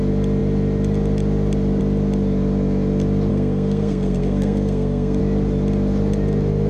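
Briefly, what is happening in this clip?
Polaris RZR XP 1000 side-by-side's parallel-twin engine running under steady throttle on a dirt trail.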